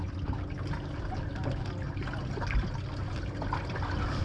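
Water trickling and sloshing, with a steady low hum underneath and small scattered ticks.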